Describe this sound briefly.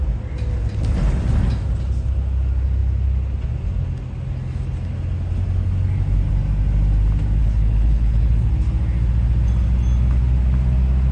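Stagecoach London bus 13067, a double-decker, driving, heard from inside on the upper deck: a steady low rumble with a faint whine that rises and falls with the bus's speed, the sound likened to an electric train.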